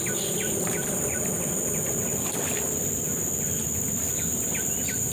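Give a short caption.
Steady high-pitched insect drone, with a bird calling in fast runs of short repeated notes.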